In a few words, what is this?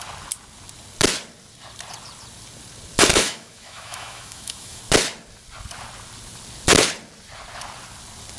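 revolver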